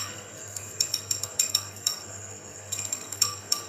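A utensil beating sauce in a container, clinking against its sides again and again, with short pauses between runs of strokes.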